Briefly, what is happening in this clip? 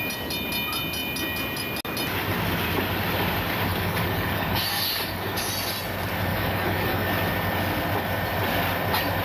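Freight train passing close at track speed.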